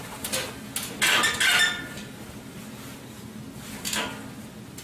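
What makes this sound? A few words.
clatter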